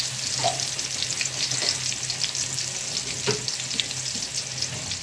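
Hot oil sizzling and crackling in a metal wok with whole dried red chillies and bay leaves frying in it, with a few louder pops.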